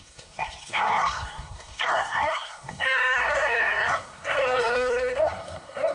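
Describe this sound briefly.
Beagle baying on a rabbit's track.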